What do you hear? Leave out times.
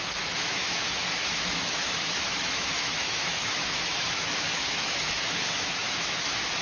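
Steady rain falling, an even hiss with the odd louder drop.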